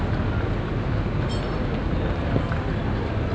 Soundscapes > Urban
Cardiff - Walking Through Town, Towards Womanby St 01
Cardiff, City, Citycentre, urban, fieldrecording